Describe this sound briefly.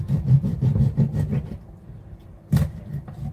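A large kitchen knife sawing back and forth through a piece of raw grass carp on a wooden cutting board, a fast run of rasping strokes.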